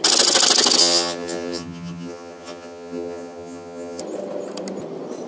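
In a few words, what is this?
thread tape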